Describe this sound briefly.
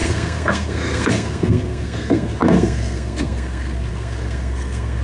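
Scattered short knocks and clunks of hoses and parts being handled around a truck's engine bay.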